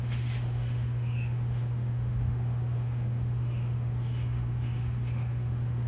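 A steady low hum, with a few faint, short high chirps over it.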